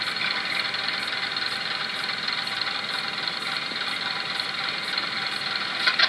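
Sound decoder in a model Fell diesel locomotive, played through its small speaker: recorded diesel engine sound running steadily after the second auxiliary engine start. About five and a half seconds in, the first main engine starts with a loud, rapid run of knocks.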